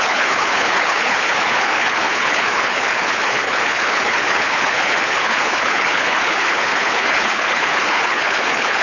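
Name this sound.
audience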